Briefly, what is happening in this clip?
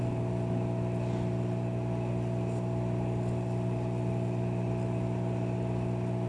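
Steady low electrical hum.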